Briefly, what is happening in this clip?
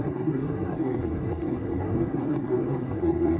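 Jet airliner's turbofan engines heard from inside the cabin while climbing out after takeoff: a loud, steady drone with a strong low hum and a thin high whine running through it.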